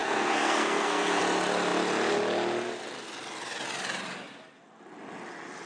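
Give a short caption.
Demolition derby cars' engines running loud and revving on a dirt track.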